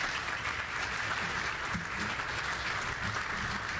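Conference audience applauding, a steady crowd of hands clapping.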